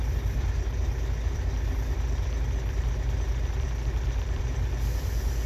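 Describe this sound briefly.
Diesel engine of a Volvo A25G articulated hauler idling steadily, heard from inside the cab as a constant low hum.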